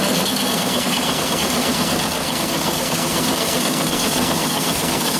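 Small steam engine running steadily with a fast, even mechanical rattle.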